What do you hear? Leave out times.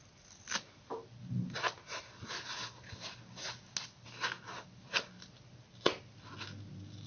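Foam sponge being plucked and torn by hand off a scouring pad: many short, irregular tearing crackles.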